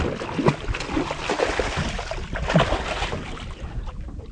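Irregular knocks and clunks aboard a small fishing boat, over a steady wash of wind and water.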